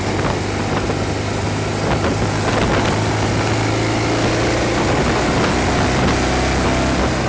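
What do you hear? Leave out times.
Motorcycle-and-sidecar engine running steadily under way, its low note rising and falling with the throttle, under a constant loud rush of wind and road noise.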